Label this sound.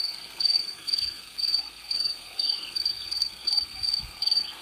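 cricket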